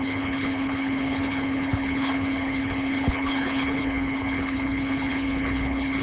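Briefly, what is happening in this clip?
LIUDU TOP3400C hot-air PVC welding machine running, its heat-gun blower giving a steady whirring hiss with a constant hum.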